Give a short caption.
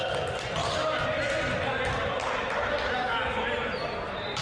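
Indoor volleyball play in an echoing gymnasium: the ball being struck and bouncing on the hardwood floor in repeated sharp hits, with players' voices calling out throughout.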